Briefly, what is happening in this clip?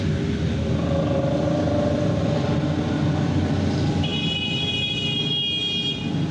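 Steady street-traffic noise from passing vehicles.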